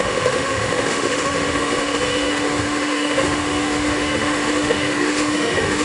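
Electric hand mixer running steadily at low speed, its beaters whisking chilled whipping cream in a stainless steel bowl toward soft peaks. The motor hum cuts off suddenly near the end.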